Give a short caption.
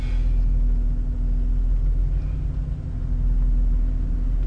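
Engine of a stopped off-road vehicle idling steadily, heard from inside the cab, with a constant low hum.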